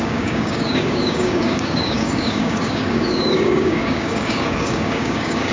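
Pigeon squabs giving short, thin squeaks that fall in pitch, about five of them in the first few seconds, over a steady low background.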